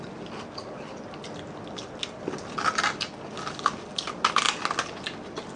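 Crispy fried chicken skin and crispy pata crunching as they are bitten, chewed and pulled apart, in two bursts of sharp crunches about two and a half and four seconds in, the second louder.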